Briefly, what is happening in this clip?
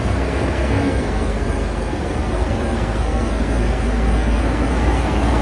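City street traffic at an intersection: a steady hum of engines and tyres with a deep rumble.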